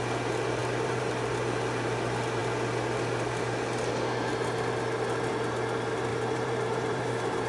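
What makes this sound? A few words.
film projector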